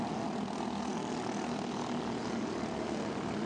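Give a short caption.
Engines of several mini stock pickup trucks racing around a short oval, a continuous multi-engine drone.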